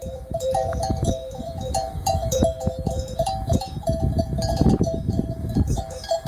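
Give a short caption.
Bells worn by a grazing flock of sheep, clanking irregularly and unevenly as the animals move and feed, over a low, uneven rumble.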